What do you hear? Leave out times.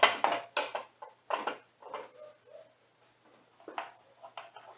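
Hand tools clicking and clinking on metal as the thermostat housing bolts are tightened a little at a time, in irregular bursts of sharp clicks.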